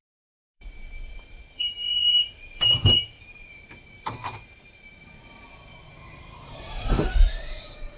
Sound effects > Vehicles
van trunk open and closing sounds
Sound recordings of a van trunk oepning and closing sound.
auto, automobile, automobiles, car, close, closing, door, doors, foley, impact, machine, machinery, mech, mechanical, metal, mobile, open, opening, shut, slam, trunk, van